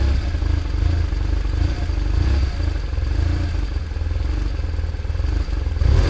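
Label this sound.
motorcycle engine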